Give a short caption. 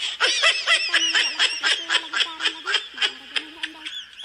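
Rapid chattering, bird-like calls.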